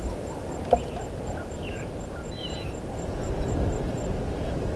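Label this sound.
birds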